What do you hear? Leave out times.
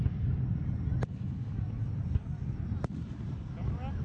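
Aerial fireworks shells bursting one after another.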